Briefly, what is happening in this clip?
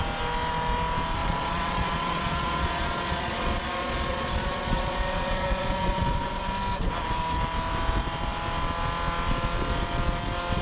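Triumph vintage race car's engine at racing revs, heard from the open cockpit with wind rushing past.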